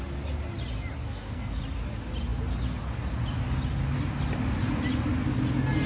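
Outdoor ambience: scattered bird chirps over a low, steady hum that grows louder about halfway through.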